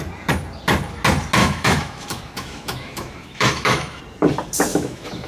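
Hammering: a quick run of about five sharp knocks, a pause of over a second, then about five more.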